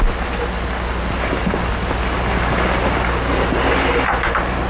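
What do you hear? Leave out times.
Surface noise of a worn 1940 optical film soundtrack: steady hiss over a low hum.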